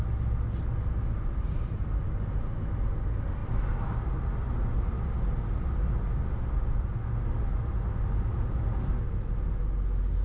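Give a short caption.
Steady rumble of a car's engine and tyres on the road, heard from inside the moving car's cabin.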